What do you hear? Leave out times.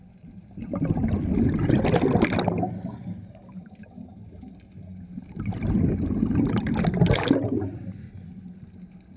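Scuba regulator exhaust.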